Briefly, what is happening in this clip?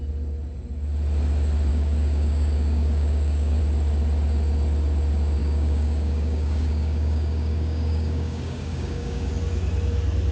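Long Island Rail Road DE30AC diesel locomotive's engine running with a low drone.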